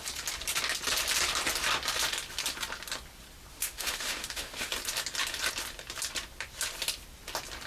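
Plastic soft-bait lure packs crinkling as they are handled and slid into the clear plastic pages of a worm binder bag, an irregular run of crackles and rustles.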